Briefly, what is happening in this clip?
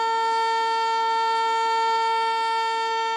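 ASC T-121 outdoor warning siren sounding its steady alert signal: a loud, unbroken held tone with a weaker lower tone beneath it. The siren has missed its cancel tones, so an alert that normally lasts a minute keeps running.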